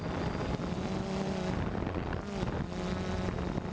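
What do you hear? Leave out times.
DJI Phantom 2 quadcopter's brushless motors and propellers whining in flight, heard up close from a camera mounted on the drone.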